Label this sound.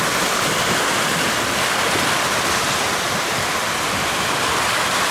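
ocean waves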